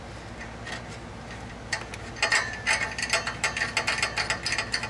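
Socket ratchet wrench clicking as exhaust flange bolts on a new catalytic converter are run in. A few single clicks come first, then rapid runs of clicks from about halfway in.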